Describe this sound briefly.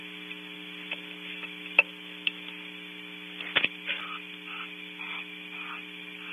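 Steady electrical hum in the nest camera's audio feed.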